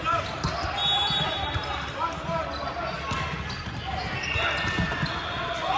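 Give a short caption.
Volleyball play in a large, echoing sports hall: voices of players and spectators calling out across the courts, with repeated thuds of volleyballs being struck and bouncing on the hardwood floor.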